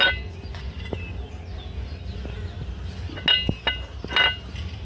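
Sharp clinks and clicks of a hard clear-plastic food box being handled and knocked while sandesh mixture is pressed into it: one clink just after the start, then three more in quick succession from about three and a half to four and a half seconds, with a duller knock among them.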